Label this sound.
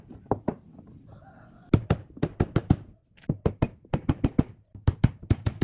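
hammer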